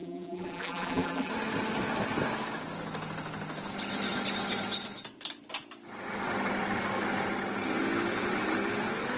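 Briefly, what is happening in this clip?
Workshop machine noise from a run of short clips: a metal lathe running and turning a steel axle shaft, among other shop machinery. The steady running sound changes or breaks off abruptly several times as one clip gives way to the next.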